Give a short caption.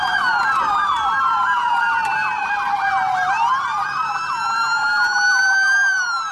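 Several police car sirens wail at once. Their slow rising and falling sweeps in pitch overlap and cross each other.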